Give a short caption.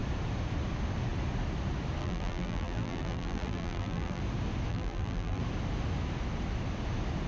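Loud, steady rush of the Iguazu Falls waterfall, heaviest in the low end, with no breaks or changes.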